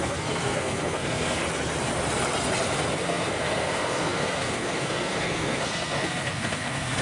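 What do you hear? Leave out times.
Diesel locomotive hauling a passenger train past at speed.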